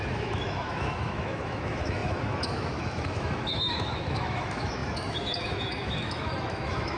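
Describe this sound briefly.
Basketball game heard on the court: a ball bouncing on the floor, sneakers squeaking briefly several times, and players' voices echoing in a large hall.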